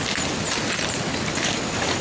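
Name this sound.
footsteps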